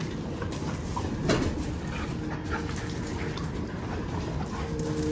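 Puppies playing, with a short dog whimper about a second in, over steady background noise from summer cicadas singing.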